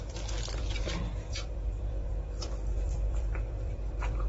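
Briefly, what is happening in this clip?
Close-up eating sounds of crispy fried chicken: the crust crunching and the meat being torn apart and chewed, with many small clicks and smacks.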